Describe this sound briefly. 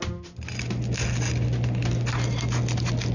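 Knife and fork cutting through crispy-skinned pan-fried salmon on a plate: scattered clinks and scrapes of the cutlery.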